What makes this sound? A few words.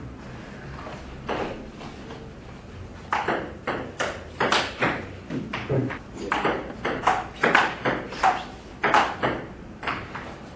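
table tennis ball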